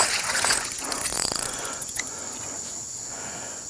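Insects chirring steadily at a high pitch in the background, with a few faint clicks in the first second and a half.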